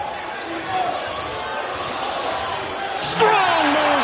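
Basketball arena game sound: crowd noise with a ball being dribbled on the hardwood during a drive to the basket. About three seconds in it rises into a loud crowd cheer and shouting as the player dunks.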